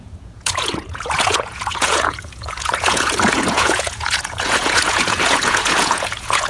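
Fast-flowing water rushing and splashing around a toy bus held in the current to wash the mud off. It starts abruptly under a second in and surges unevenly with many small splashes.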